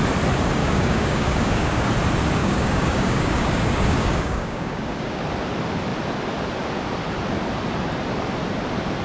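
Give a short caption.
River water rushing over a low-head dam and churning in the white water below it.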